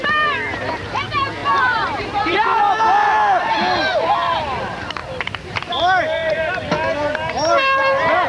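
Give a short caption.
Several voices shouting and calling to one another across a soccer field, with many overlapping yells and no clear words.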